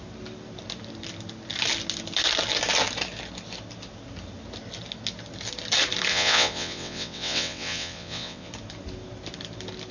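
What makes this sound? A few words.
card pack wrapper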